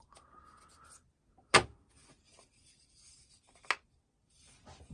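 Wooden joint pieces handled on a wooden workbench: light rubbing and sliding of wood on wood, with two sharp wooden knocks about two seconds apart, the first the loudest.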